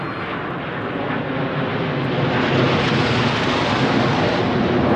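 Formation of Aermacchi MB-339 jet trainers flying overhead, a broad jet roar that swells over the first three seconds and then holds loud as they pass.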